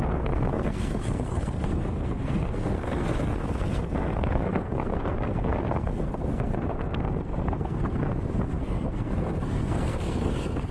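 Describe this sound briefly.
Loud, steady wind rushing over the microphone while riding, with vehicle and road noise underneath.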